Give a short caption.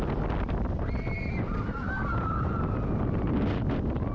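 Wind buffeting the microphone of a chest-mounted camera while a roller coaster train runs at speed along its steel track, a steady loud rush and rumble.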